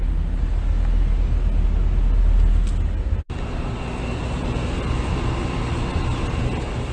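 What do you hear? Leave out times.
Residential heat pump outdoor units running: a steady hum of compressor and condenser fan with a rushing of air.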